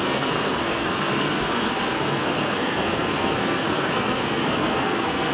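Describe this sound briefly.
A WashTec rollover car wash at work: a steady rush of water spray and spinning brushes as the gantry moves along the car, with a faint high tone that comes and goes.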